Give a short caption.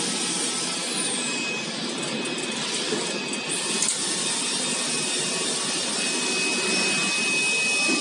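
Industrial laminating machinery running steadily: an even whirring noise with a thin, steady high whine.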